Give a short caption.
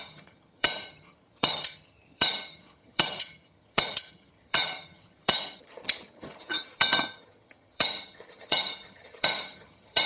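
Hand hammer forging a red-hot steel knife blade on an anvil.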